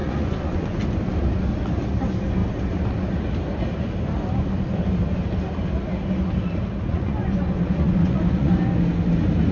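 A train running on the line by the platform: a low, steady rumble with a droning hum that grows stronger near the end, under people's voices.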